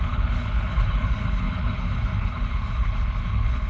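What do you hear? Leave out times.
A road vehicle's engine running while it is driven along at a steady pace, with a strong low rumble of wind and road noise.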